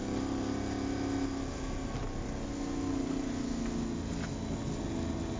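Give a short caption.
Suzuki Carry kei truck's small three-cylinder engine heard from inside the cab while driving, its revs rising and falling through the bends.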